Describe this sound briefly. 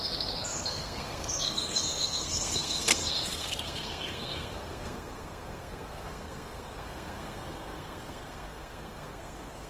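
A flying insect buzzing close by.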